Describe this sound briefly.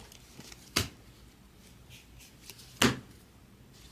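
Baseball trading cards being flipped one by one through a stack held in the hands: a string of light flicks and snaps.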